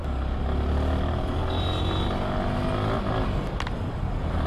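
Motorcycle engine running under way, its pitch rising as it accelerates, over a steady low rumble of wind and road noise.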